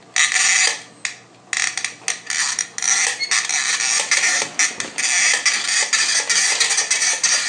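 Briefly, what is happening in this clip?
A wheeled pull-toy dog with a shiny can-shaped body rattling and clattering as a puppy drags it across carpet.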